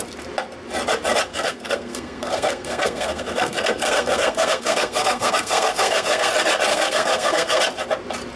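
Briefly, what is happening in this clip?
Rust being scrubbed by hand off the corroded top of a sheet-metal electrical box with a hand-held abrasive, in rapid back-and-forth strokes. The scrubbing comes in several long runs broken by short pauses.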